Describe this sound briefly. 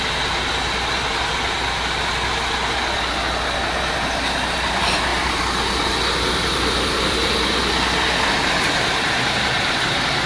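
MAN TGX 18.440 tractor unit's six-cylinder diesel engine idling steadily.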